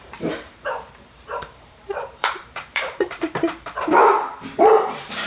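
A dog barking in short, loud barks, several times, the strongest coming in the second half, with two sharp clicks near the middle.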